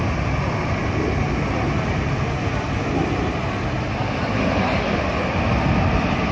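Large intercity buses' diesel engines running as the buses pull away, a steady low rumble.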